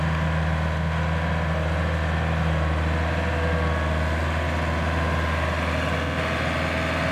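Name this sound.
combine harvester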